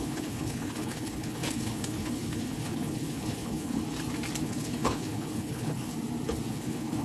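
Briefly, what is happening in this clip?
A wooden spatula stirs uncooked rice, onion and carrot frying in a metal pot, under a steady sizzle. Short scrapes and taps of the spatula against the pot are scattered through it.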